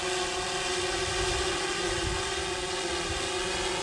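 Steady whirring hum of a hovering quadcopter camera drone's propellers, unchanging in pitch.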